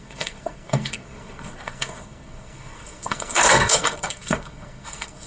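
Light clinks and knocks of a stainless steel bowl being handled, with a louder clatter of several quick metallic strikes about three and a half seconds in.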